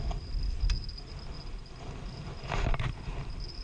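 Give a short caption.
Wind buffeting the microphone in a fluctuating low rumble, with a few sharp clicks or knocks.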